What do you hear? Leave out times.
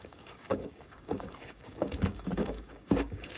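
Irregular knocks, scuffs and thumps on a floating platform's grated decking as a rainbow trout is netted and lifted aboard in a landing net.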